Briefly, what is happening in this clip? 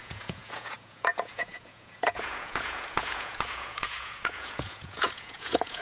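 Hatchet splitting short rounds of firewood on a stump chopping block: irregular sharp knocks of the steel biting into wood.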